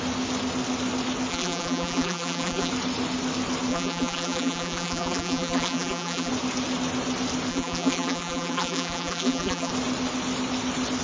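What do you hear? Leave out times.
Gentle rain, a steady even hiss, with a constant low tone underneath, the carrier of a binaural beat.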